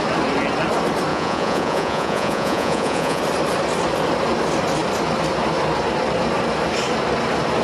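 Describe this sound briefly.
Small diesel shunting locomotive running steadily close by, a constant engine drone.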